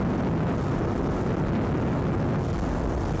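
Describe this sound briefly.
Yamaha R15M's 155 cc single-cylinder engine running hard at high road speed, about 110 km/h, under heavy wind rush on the microphone.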